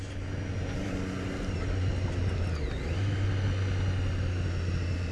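Motorcycle engine, the 675 cc inline-three of a 2014 Triumph Street Triple R, running steadily while riding in traffic, with wind and road noise on the helmet microphone. The engine note shifts a little about one and a half seconds in.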